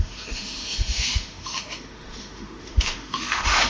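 A paper powder packet rustling and tapping as its contents are emptied into a small plastic mixing cup. Scattered light clicks and a short rustling patch come about a second in and again near three seconds, over low handling bumps.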